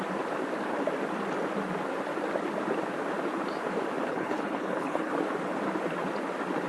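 Steady rush of water at a hydraulic ram pump being primed by hand, water spilling from its waste valve into the stream.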